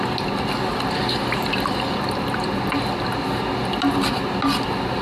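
Wooden spoon stirring onion broth in an Instant Pot's metal inner pot: soft sloshing of liquid with light scrapes and clicks. About four seconds in come two sharper knocks of the spoon against the pot, half a second apart.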